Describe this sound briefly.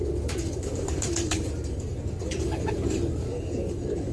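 A flock of domestic pigeons cooing, many overlapping voices in a continuous low murmur.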